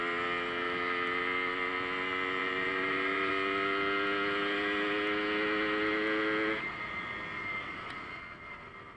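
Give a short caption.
Jawa Babetta moped's 50 cc two-stroke engine running under way with a high buzzing note that climbs slowly.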